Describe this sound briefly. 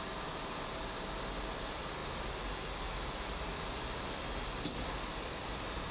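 A PM818A film overwrapping machine running: a steady, high-pitched hiss throughout.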